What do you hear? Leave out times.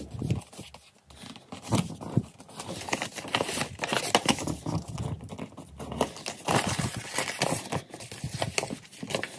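A sheet of printer paper being folded and creased by hand on a wooden table: irregular rustling and crinkling with many short, sharp clicks as the creases are pressed in.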